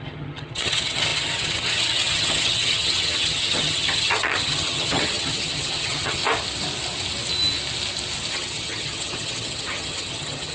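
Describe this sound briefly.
Butter sizzling and frying in a hot cast iron pan.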